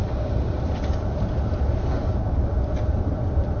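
Steady low rumble of room background noise.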